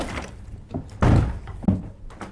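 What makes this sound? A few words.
plastic bottle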